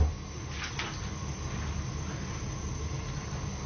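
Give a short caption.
Williamson GSA-250 gas steam boiler's burners firing.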